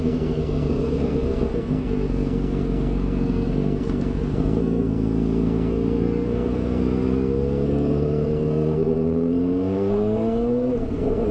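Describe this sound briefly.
Honda CBR 600RR inline-four running through a straight-pipe exhaust, heard from the rider's seat on the move. The engine note holds fairly steady.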